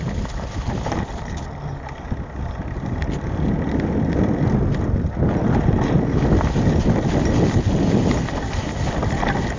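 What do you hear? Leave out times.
Mountain bike rolling along a leaf-covered dirt trail: tyres running over dry leaves and the bike rattling, with a few sharp knocks.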